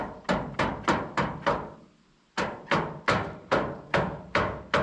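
Rapid repeated blows on a stuck trailer tailgate, about three a second, in two runs with a pause about two seconds in: it is being banged at to get it open, and it does not open this way.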